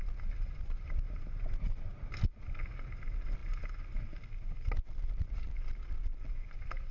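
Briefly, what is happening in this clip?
Downhill mountain bike rolling fast over a dirt trail: wind buffeting the action-camera microphone as a steady rumble.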